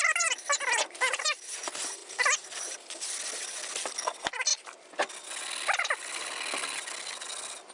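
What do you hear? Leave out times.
Scotch-Brite pad wet with turpentine and boiled linseed oil scrubbing back and forth over the wooden body of a Stanley No. 31 transitional plane, a rasping rub of repeated strokes.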